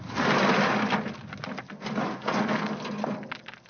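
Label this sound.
rocks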